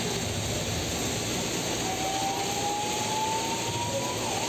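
Loud, steady din of engines and street noise, with a siren tone rising slowly from about one and a half seconds in and switching to a fast up-and-down warble near the end.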